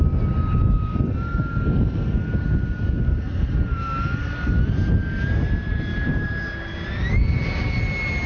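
Aeronaut Rafale radio-controlled model jet flying overhead. Its engine whine climbs in steps and jumps higher about three-quarters of the way through, as the throttle is opened, over a steady low rumble.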